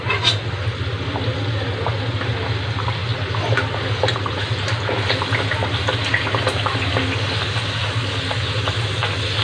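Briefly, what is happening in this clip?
Luchi dough deep-frying in hot oil.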